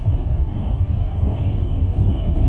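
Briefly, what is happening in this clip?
Passenger train carriage in motion, heard from inside: a steady low rumble of wheels on rails, with irregular sharp knocks and clacks.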